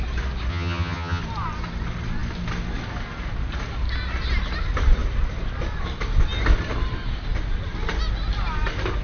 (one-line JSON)
{"title": "新勢公園, Taoyuan City - in the park", "date": "2017-02-07 15:50:00", "description": "in the park, Child, Dog barking", "latitude": "24.95", "longitude": "121.22", "altitude": "136", "timezone": "GMT+1"}